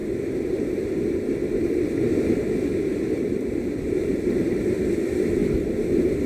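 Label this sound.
sea waves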